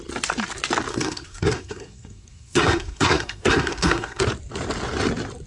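Ice being struck and broken up by hand: an irregular run of sharp cracks and crunching knocks, easing off for a moment about one and a half seconds in, then the strongest strikes.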